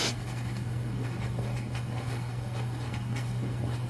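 Pen writing on paper: a short, louder scribble right at the start as a letter is blotted out, then a run of faint, short pen strokes as a word is written.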